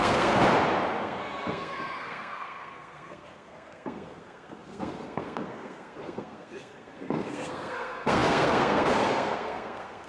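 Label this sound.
wrestling ring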